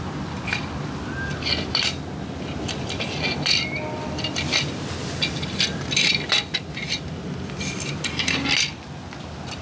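Irregular sharp clicks and light clinks of small hard objects, a few strong taps among fainter ones, over a steady low hum.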